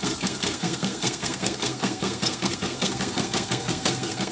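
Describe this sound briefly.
Elnoss embroidery machine stitching at speed, a fast even run of needle strokes, on a test run after its rotary hook mechanism was cleaned and refitted.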